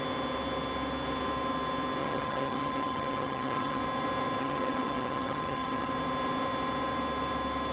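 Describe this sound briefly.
MD500 helicopter winding down after its turbine has been shut down.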